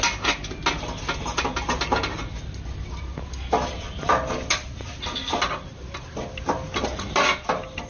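Irregular metallic clinks and knocks as the turbocharger is handled and worked loose from the engine, with the sharpest knocks about four seconds in and near the end.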